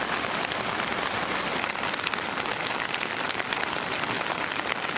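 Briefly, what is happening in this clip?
Fast mountain river rushing over rocks, a steady wash of water noise.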